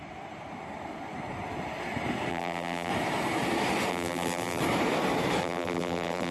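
Class 150 Sprinter two-car diesel multiple unit passing close by: its underfloor diesel engines and wheels on the rails grow steadily louder as it approaches, loudest about four and a half to five and a half seconds in as it goes past.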